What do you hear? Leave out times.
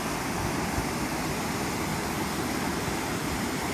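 Steady rushing of whitewater spilling over rock ledges in a small river cascade.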